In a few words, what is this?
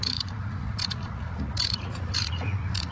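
ratchet wrench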